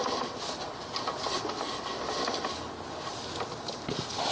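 Sewer inspection camera's push cable being fed into the line by hand, making faint irregular clicks and rustling.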